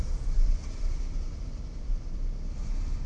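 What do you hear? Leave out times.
A car driving slowly, heard from inside the cabin: the engine runs under a steady low road rumble.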